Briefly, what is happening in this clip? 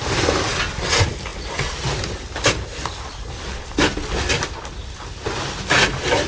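Irregular knocks, scrapes and rustling as garden soil is stirred and handled in a large woven plastic bulk bag.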